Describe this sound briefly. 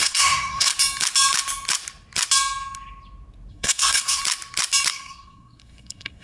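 Tokyo Marui HK45 gas blowback airsoft pistol with a metal slide firing on normal gas.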